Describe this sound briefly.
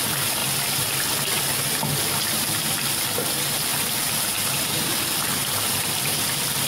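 Hot oil sizzling softly around unniyappam frying in a multi-cavity unniyappam pan, with a few faint clicks as a stick turns the balls over.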